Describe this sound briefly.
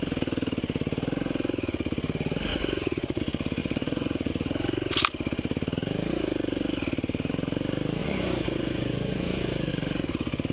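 Dirt bike engine running at low, varying revs.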